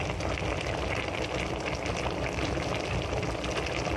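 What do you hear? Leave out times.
Pan of red beans, vegetables and fried tilapia simmering in its broth: a steady bubbling with small pops.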